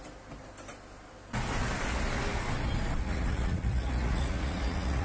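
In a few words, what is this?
car interior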